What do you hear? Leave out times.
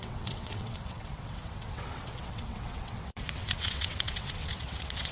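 Wood campfire crackling.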